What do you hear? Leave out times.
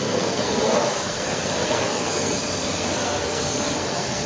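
Petrol pump running as fuel gushes from the nozzle into a Pulsar NS200's fuel tank: a steady rushing hum with a constant thin whine.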